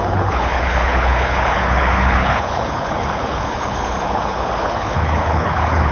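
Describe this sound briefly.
Outdoor ambience.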